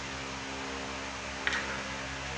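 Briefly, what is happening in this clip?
Kitchen knife slicing a red onion on a plastic cutting board: about a dozen sharp, irregular taps as the blade cuts through and strikes the board, over a steady low hum.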